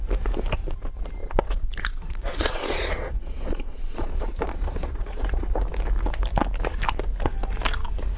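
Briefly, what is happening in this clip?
Close-miked eating of soft cream cakes: biting and chewing with many small wet mouth clicks, picked up by a lapel microphone.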